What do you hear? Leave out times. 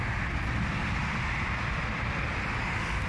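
Steady rush of wind and road noise from a moving electric motorcycle.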